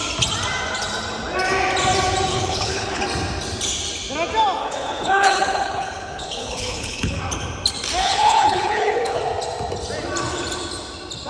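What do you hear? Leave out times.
Basketball game on a hardwood gym floor: the ball bouncing in repeated sharp thuds, with players' voices calling out now and then, all echoing in the large hall.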